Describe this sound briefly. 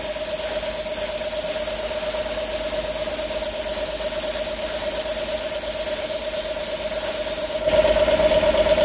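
Compressed-air spray gun spraying paint: a steady hiss over a constant machine hum.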